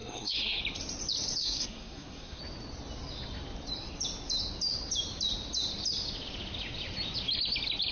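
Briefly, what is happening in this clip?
Small birds chirping in a rapid, high twittering chatter that goes on throughout, with several calls overlapping and rising and falling in loudness.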